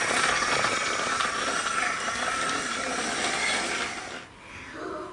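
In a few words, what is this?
toy truck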